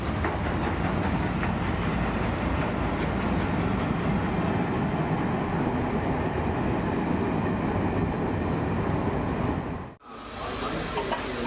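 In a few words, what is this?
steam locomotive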